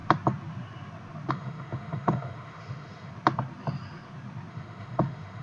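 Irregular sharp single clicks from computer input at a desk, about seven in six seconds with one quick pair near the start, over a low steady background hum.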